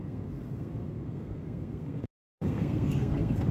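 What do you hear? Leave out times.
Steady low rumble of a jet airliner's cabin in cruise flight, engine and airflow noise.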